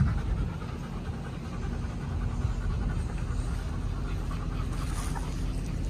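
A dog panting, with wind rumbling on the microphone.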